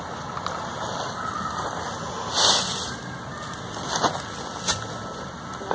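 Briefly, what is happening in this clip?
Light handling noise close to the microphone.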